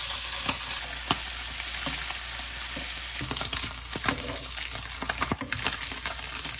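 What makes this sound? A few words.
frying food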